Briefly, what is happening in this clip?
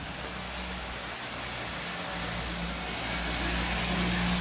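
Wiesmann MF3 roadster's BMW straight-six running at low revs as the car rolls slowly past.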